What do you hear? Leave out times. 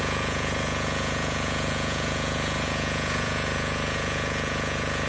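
Single-cylinder air-cooled diesel engine (Matsumoto 10 HP, 186FA type) of an MWG 6500 diesel welding generator running steadily, loud, with a fast even knocking beat.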